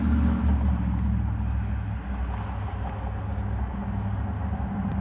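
A large vehicle's engine running, a steady low rumble that slowly grows quieter.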